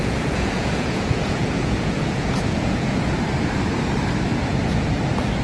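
Steady wind rumbling on the microphone over the wash of ocean surf.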